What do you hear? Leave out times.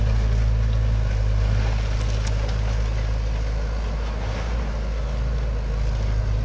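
Hyundai tracked excavator's diesel engine running under shifting hydraulic load as it pulls a house apart, with a few sharp cracks and crashes of breaking timber and debris.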